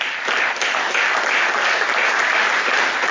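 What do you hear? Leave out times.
Audience applauding.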